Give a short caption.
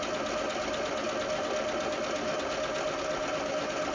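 Janome computerized sewing machine running steadily at speed, sewing an automatic one-step buttonhole with the buttonhole foot.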